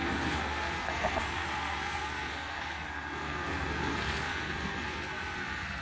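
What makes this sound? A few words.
diesel generator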